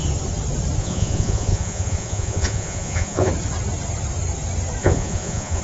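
A steady high-pitched insect drone over a low rumble, with a few faint taps about three and five seconds in.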